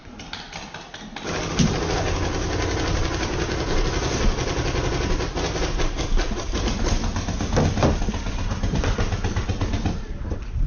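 Paintball markers firing in rapid strings: a dense, fast run of sharp pops that starts suddenly about a second in and keeps going, with some balls likely cracking against the wooden bunker.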